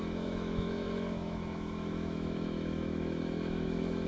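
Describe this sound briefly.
Yamaha WR250R's single-cylinder four-stroke engine running steadily while the bike is ridden.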